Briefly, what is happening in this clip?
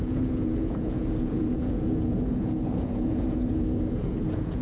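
Mercury 450R outboard engines of an MTI 390X catamaran running steadily under way: a few steady engine tones over a rushing noise.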